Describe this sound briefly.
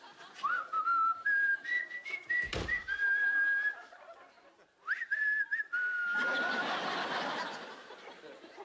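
A man whistling a tune in short phrases of steady notes that step up and down in pitch.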